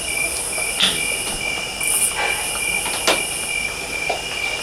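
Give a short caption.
Crickets chirping in a steady, evenly pulsing high trill, with a higher insect buzz that comes and goes in stretches. A few sharp knocks cut through.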